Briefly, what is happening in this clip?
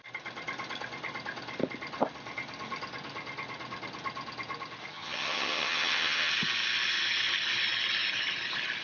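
Industrial sewing machine with a belt-driven motor: the motor hums steadily.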